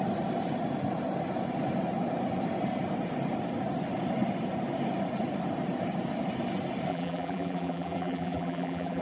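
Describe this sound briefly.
Steady engine hum at idle, even and unchanging, heard from inside a parked vehicle's cabin.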